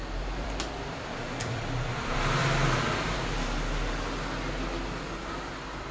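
A motor vehicle passes on the street, growing louder to a peak about two and a half seconds in and then slowly fading. Two short sharp clicks come about a second and one and a half seconds in.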